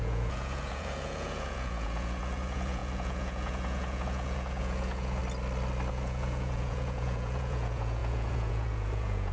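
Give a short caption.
Heavy diesel engine of earthmoving machinery running steadily.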